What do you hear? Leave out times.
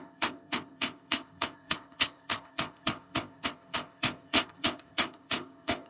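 Hammer blows on a steel drift punch, driving the upper center pin bushing up into a VW bus front axle beam from below.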